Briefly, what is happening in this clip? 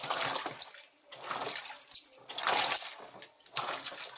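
Electrolux Silent Control 16 kg top-loading washing machine agitating a load of sneakers in low soapy water on its sneaker cycle.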